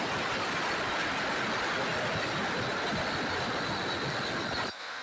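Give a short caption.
Large angle grinder with a cutting disc sawing through a marble slab: a loud, steady grinding noise of blade on stone.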